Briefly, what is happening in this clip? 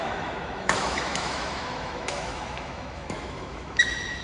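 Badminton rackets striking a shuttlecock during a doubles rally.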